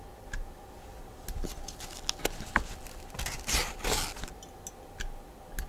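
Light metallic clicks and scrapes of tweezers working against vape coils on a Coil Master 521 Mini tester as the coils are pulsed. The loudest is a short scrape about three and a half seconds in.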